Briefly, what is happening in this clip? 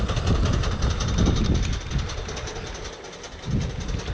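A Gauge 1 model locomotive running on garden railway track: a steady mechanical rattle of wheels on rail, with a faint tone that slides down and back up as it comes and goes.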